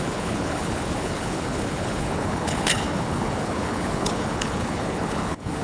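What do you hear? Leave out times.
Steady rushing hiss of water jetting from fire hoses fed by a fire engine's pump.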